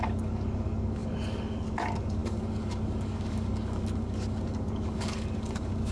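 Steady low hum inside a car cabin, with a few short clicks and rustles as fast food and its packaging are handled, the sharpest a little under two seconds in.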